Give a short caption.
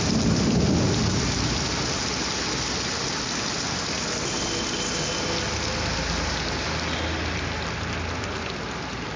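Heavy rain pouring onto a paved street, a steady loud hiss.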